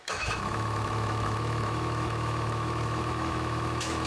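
A 2014 Ski-Doo Rev XM snowmobile's Rotax engine, electric-started on a newly fitted Earthx lithium battery, fires up suddenly about a third of half a second in and idles steadily.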